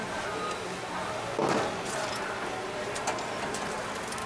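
Steady background hubbub of voices at a drinks stall, with one loud clunk about one and a half seconds in and a lighter knock a couple of seconds later, typical of utensils or a cup handled on a steel counter.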